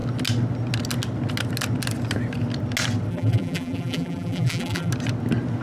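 Irregular clicks and snaps of hard plastic toy parts as a transforming robot figure's wings are handled and plugged into place, the loudest clicks about half a second in and about three seconds in. A faint steady low hum runs underneath.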